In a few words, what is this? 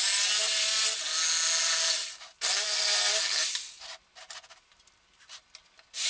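power drill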